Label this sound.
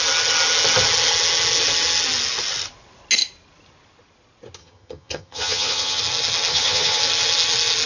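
electric screwdriver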